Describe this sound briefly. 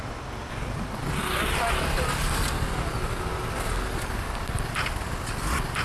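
Peugeot 206 CC car engine running.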